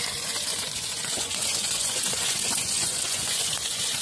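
Pieces of fish frying in oil in a pan, a steady sizzling hiss with a few light clicks.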